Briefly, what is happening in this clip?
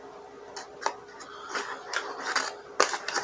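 Paper liner inside a box of cornstarch crinkling as it is handled, with powdered cornstarch being scooped out.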